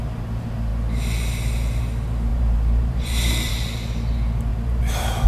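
A man taking three slow, deep breaths close to the microphone, a couple of seconds apart, to gather himself before speaking. A steady low hum runs underneath, and there is a short knock near the end.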